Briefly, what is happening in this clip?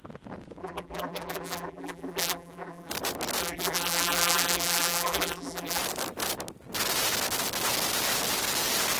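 Wind buffeting the microphone.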